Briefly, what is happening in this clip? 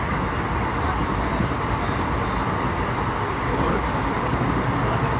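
Indian Railways ICF passenger coach running at speed, heard through an open barred window: a steady rush of wind and wheels on rail.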